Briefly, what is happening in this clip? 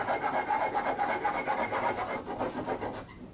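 Hand file scraping on a machined aluminium suspension link in quick, even strokes, filing the too-tight part bigger.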